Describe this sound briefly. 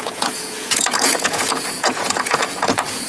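Cordless drill driving a screw into wood to fasten a stainless steel ball-stud bracket.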